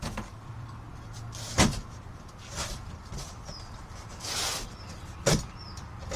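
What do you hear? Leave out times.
A large cardboard box being pushed and shifted on a concrete floor: several sharp knocks.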